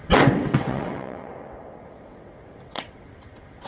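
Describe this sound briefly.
A single .223 Remington rifle shot from a Savage Axis XP bolt-action.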